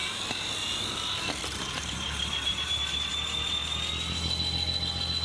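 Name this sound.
RC helicopter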